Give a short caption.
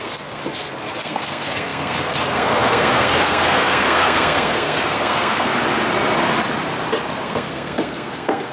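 A large knife scraping scales off a giant trevally and cutting into it on a wooden chopping block: many short, sharp scrapes and taps. Motor traffic runs behind it, swelling and fading a few times.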